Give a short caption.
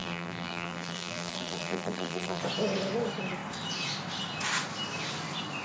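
Small birds chirping busily throughout.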